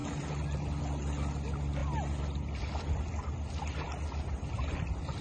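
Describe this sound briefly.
Steady low hum of a distant engine, over wind buffeting the microphone and small waves lapping at the shore.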